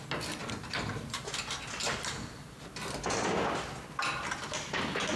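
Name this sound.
insulator clamp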